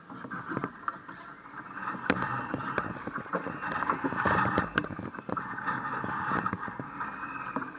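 Lake water splashing and sloshing against the hull of a one-metre radio-controlled racing yacht, with scattered sharp knocks and clicks from the boat, heard close up from a camera mounted on its deck. The sound cuts off suddenly near the end.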